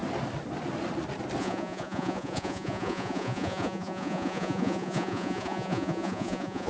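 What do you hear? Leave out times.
Flaming fire poi spun on chains, a steady rushing whoosh of burning wicks swinging through the air, with faint scattered clicks.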